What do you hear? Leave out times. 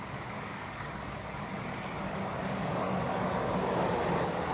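Trains passing at speed: first a rake of maroon passenger coaches rushing by with wheels clattering over the rail joints.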